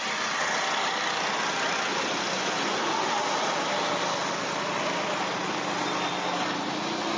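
A motor vehicle running, heard as a steady rushing noise with a faint low hum.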